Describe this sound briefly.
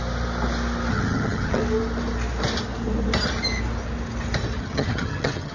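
Train on the move: a steady low engine rumble whose pitch shifts a couple of times, with frequent irregular clanks and knocks from the running gear and cars.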